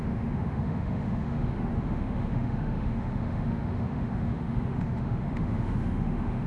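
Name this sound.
duck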